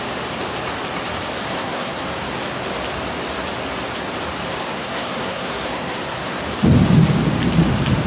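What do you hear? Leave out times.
Steady rain falling in an even hiss.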